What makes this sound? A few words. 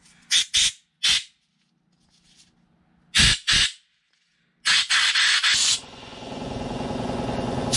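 air blow gun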